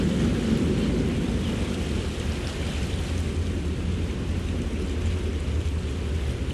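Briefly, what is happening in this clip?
The boat's 7.4-litre Mercruiser inboard engine running steadily at slow cruising speed.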